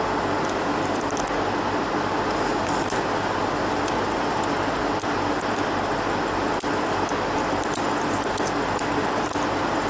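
A lock pick and tension wrench working inside an AMIG padlock's keyway while it is being picked: faint, irregular metal clicks and ticks, about fifteen spread out, the sharpest about six and a half seconds in, over a low hiss.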